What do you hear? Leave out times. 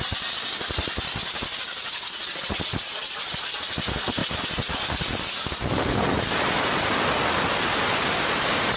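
Mobile steam car washer blowing high-pressure steam.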